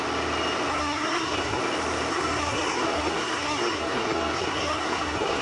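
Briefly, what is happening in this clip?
Truck-mounted borewell drilling rig and its air compressor running steadily while drilling.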